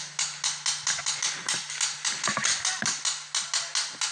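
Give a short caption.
Paintball markers firing.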